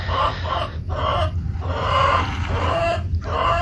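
Chickens clucking in short runs of calls with brief pauses between.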